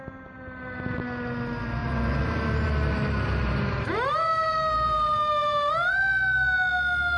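Fire engine siren: a slowly falling tone at first, then a sharp wind-up about four seconds in that eases down and is pushed up again about two seconds later, over the low rumble of the truck's engine.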